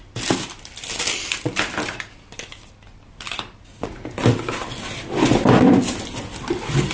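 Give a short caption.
Cardboard delivery box being handled and opened.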